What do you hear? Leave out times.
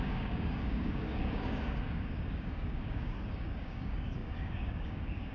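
Jet engine noise from an Airbus A380-842, its four Rolls-Royce Trent 900 turbofans at take-off power, fading steadily as the airliner climbs away overhead.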